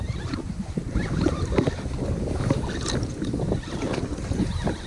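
Wind buffeting the microphone: a steady low rumble broken by many irregular crackles.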